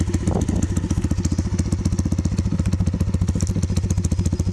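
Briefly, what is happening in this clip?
Pit bike's 140cc YX single-cylinder four-stroke engine idling steadily.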